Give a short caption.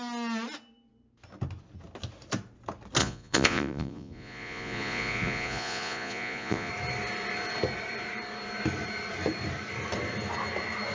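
Cordless oscillating multi-tool cutting through quarter-round baseboard molding.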